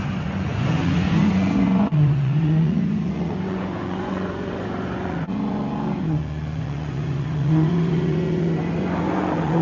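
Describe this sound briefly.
Lifted Ford Super Duty pickup's engine revving up and falling back in several surges while the truck does donuts on snow.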